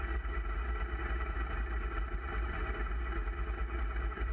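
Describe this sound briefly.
Group of motorcycles riding: steady engine drone whose pitch rises and falls slowly a few times, under heavy wind rumble on the bike-mounted microphone.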